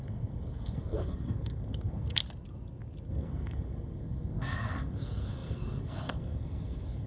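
A person chewing clams, with small clicks throughout and one sharp click about two seconds in.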